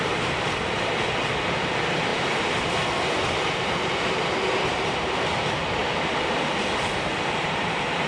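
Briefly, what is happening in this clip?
JR Hokkaido 733 series 3000 subseries electric multiple unit pulling out and accelerating past.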